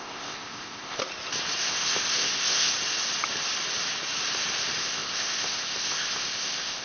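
Chopped meat sizzling on a hot Himalayan salt plate as it is worked with a metal spatula, with a few light spatula clicks. The sizzle grows louder about one and a half seconds in and cuts off suddenly just before the end.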